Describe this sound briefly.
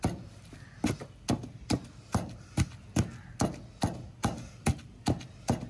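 Wooden pestle pounding mint leaves, onion and green chillies in a heavy stone mortar, crushing them into chutney by hand.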